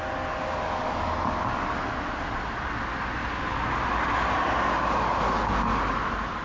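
A car passing by: its road noise swells to a peak about four and a half seconds in and then fades away.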